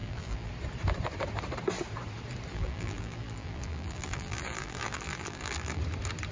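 Crinkling and rustling of a snack packet being handled and opened, densest in the last few seconds. A few clicks come before it, with one sharp knock about one and a half seconds in.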